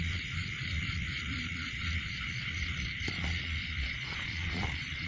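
Night chorus of crickets and other insects: a steady, dense high-pitched shrilling with a rapid even pulsing, about five pulses a second, over a low rumble. A single click sounds about three seconds in.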